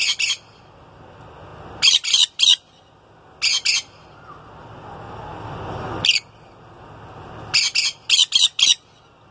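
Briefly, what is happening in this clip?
Pet conures squawking.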